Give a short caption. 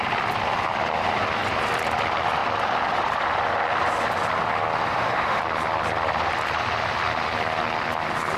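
A Mitsubishi MU-2S twin-turboprop rescue aircraft passes close overhead.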